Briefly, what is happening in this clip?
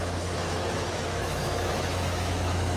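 MARC commuter train's diesel locomotive engine running with a steady deep drone, mixed with rumble from the train.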